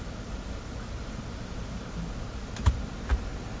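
Two short clicks of the BMW E60's iDrive controller knob, about half a second apart near the end, over a faint low hum in the parked car's cabin with the ignition on and the engine off.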